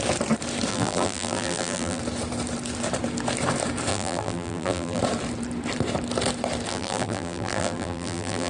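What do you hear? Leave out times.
Clear plastic wrap crinkling and crackling continuously as it is handled and cut open with scissors, with many sharp clicks and snaps. A faint steady hum runs underneath.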